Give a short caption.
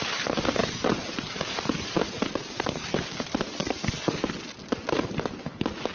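Klasek C2003BP/C 'Best price' 200-shot, 30 mm fireworks cake firing shot after shot in quick, unbroken succession.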